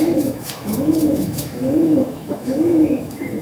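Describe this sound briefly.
A pigeon cooing faintly in the background.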